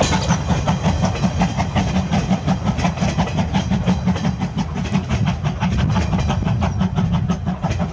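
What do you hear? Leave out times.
Steam tank locomotive pulling a train of passenger coaches away along the line, its rapid exhaust beats and wheel clatter on the rails fading steadily as it recedes.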